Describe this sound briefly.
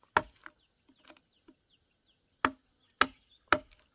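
Wooden mallet striking a chisel to chop a recess into a hewn log.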